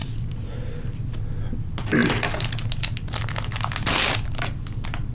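Foil trading-card booster pack being crinkled and torn open by hand, with light clicks of card handling; the loudest crinkling tear comes about three and a half seconds in.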